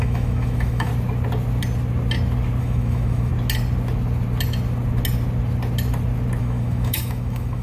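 Sparse, irregular metallic ticks and clinks of a socket tool turning bolts on a small lawnmower engine's carburetor adapter, over a steady low hum.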